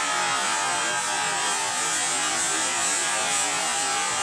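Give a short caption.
Ice hockey spectators cheering and shouting together, a steady din.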